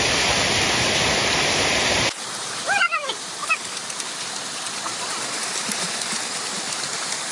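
Waterfall and stream water rushing steadily. The rush is loud at first, then drops abruptly to a quieter steady flow about two seconds in. A brief splash and a short high cry come about a second later.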